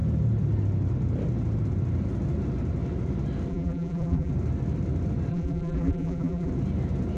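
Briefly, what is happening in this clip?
VDL DB250 Wright Pulsar Gemini double-decker bus under way, heard from inside on the upper deck: steady engine and road rumble with a faint steady whine.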